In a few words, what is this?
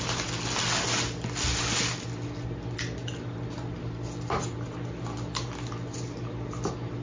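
plastic wrapper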